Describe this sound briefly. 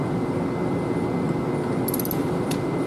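Hand ratchet wrench clicking in short runs as the injector camshaft gear bolt is run down on a Cummins ISX CM870 engine, over a steady background hum.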